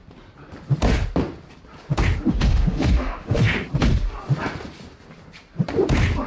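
Gloved punches and kicks landing in kickboxing sparring: irregular heavy thuds and slaps that come in flurries, the densest through the middle.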